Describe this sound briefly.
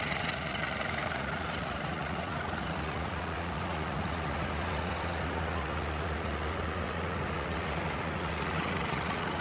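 Diesel locomotive engine running with a steady low drone as it hauls a passenger train along the tracks.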